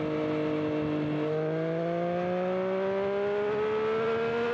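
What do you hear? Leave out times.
Triumph Street Triple 765 RS inline-three engine through a Scorpion Serket Taper carbon exhaust, heard from the rider's seat.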